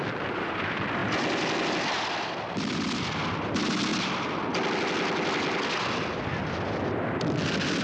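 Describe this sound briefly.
Sustained battle gunfire: rapid machine-gun fire mixed with heavier gun and artillery shots, one after another with no let-up.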